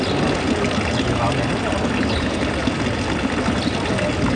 Sonic anti-vandal-system, Hauptplatz, Innere Stadt, Graz, Österreich - Hauptplatz, Graz - 16.5kHz acoustic anti-vandal system at the fountain
Hauptplatz, Graz - 16.5kHz acoustic anti-vandal system at the fountain.
Installed by local authorities there is a sonic anti-vandal system running at the fountain on Graz Hauptplatz. It consists of several small speakers which are constantly emitting high frequency impulses of around 16.500 Hz. Do you hear it?
As we grow older, we tend to loose the ability to hear those high frequencies. Therefore, anti-vandal-systems such as this - a similar model is the better known Mosquito MK4 - are intended to affect teenagers in particular. The annoying sound is supposed to drive them away.
However, this particular device seems to be quite ineffective. When I got there, there were several teenagers hanging around at the fountain. Even if they heard it, they said that they weren't bothered by the sound.
Please note that audibility of this sound may also differ depending on what playback system you use! Laptop speakers are not the best option.